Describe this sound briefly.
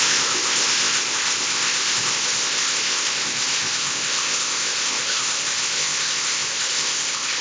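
Small waterfall pouring off a rock ledge and splashing onto a boulder and rocks below: a steady rush of falling water.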